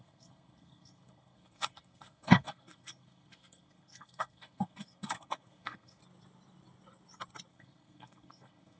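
Scattered clicks and knocks of hands and a hand tool handling PPR plastic pipe fittings, the loudest knock about two and a half seconds in, over a steady low hum.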